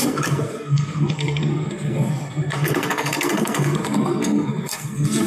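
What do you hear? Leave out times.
Two sharp clicks.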